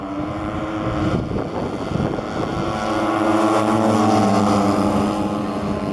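Four 35cc two-stroke gasoline engines of a large radio-controlled Super Constellation model running together on its take-off run. The sound grows louder as the model passes close, loudest about three and a half to four and a half seconds in, then fades a little.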